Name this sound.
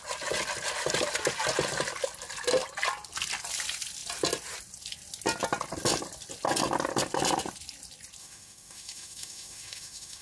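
pouring water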